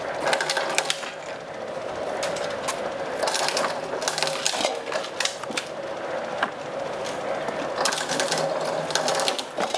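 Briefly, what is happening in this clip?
Coconuts being cut and trimmed: irregular sharp knocks and scraping strokes over a steady hum.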